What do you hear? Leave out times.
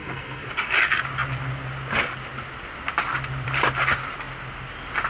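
Plastering trowel working mortar onto a window reveal: short scrapes and slaps of steel on wet render, coming irregularly.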